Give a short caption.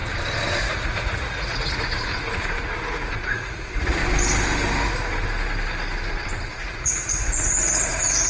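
Go-kart's small petrol engine running under the driver, its pitch rising again and again as it accelerates and dropping as it eases off, with brief high-pitched squeals several times.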